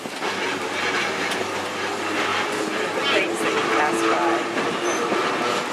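Connecticut open-air electric trolley car rolling along the track, heard from aboard: steady running noise of wheels on rail with frequent clicks and knocks from the rail joints.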